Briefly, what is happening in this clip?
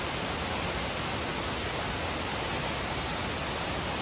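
Urubamba River in flood, its high, muddy water rushing through rapids and standing waves in a loud, steady roar of whitewater.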